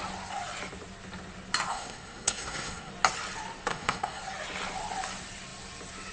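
Hot oil sizzling in a stainless steel kadai as a metal spoon stirs a tempering of mustard seeds, cumin, lentils and dried red chillies. A few sharp clicks stand out between about two and four seconds in.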